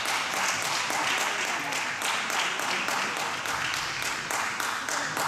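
Spectators clapping and applauding between points in a table tennis match, the clapping dying away near the end.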